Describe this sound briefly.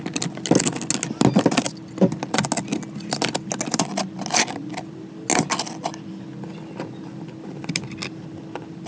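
Plastic LEGO bricks being handled and fitted together: irregular sharp clicks, taps and scraping.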